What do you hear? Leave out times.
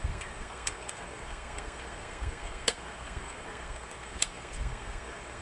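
Scattered sharp clicks and taps of a screwdriver and small metal parts being handled at an overlock sewing machine, over a faint steady hum.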